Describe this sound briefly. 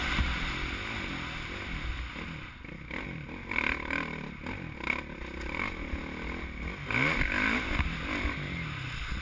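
Dirt bike engine being ridden hard, its revs rising and falling again and again as the rider works the throttle through the trail, with louder surges a few times along the way.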